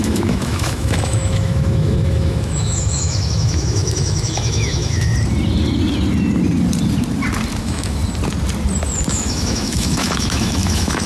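Footsteps on a gravel lane, with scattered sharp clicks over a low steady rumble. A small songbird sings a rapid high trill twice, about three seconds in and again near the end.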